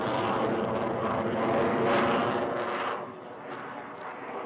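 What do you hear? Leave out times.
Jet fighter flying a display pass overhead.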